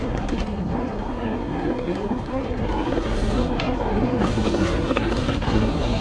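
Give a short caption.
Devinci Kobain hardtail mountain bike being ridden on a trail. There is a steady low rumble of wind on the microphone and tyre noise, with scattered clicks and rattles from the bike.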